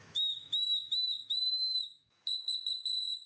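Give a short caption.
Small homemade whistle made from the metal of an old battery, blown in a run of short toots and a few longer blasts, all at one high pitch, each with a slight upward slide as it starts.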